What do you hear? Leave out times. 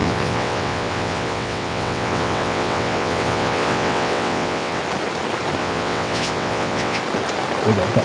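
Steady rain falling on the surroundings, an even hiss of drops.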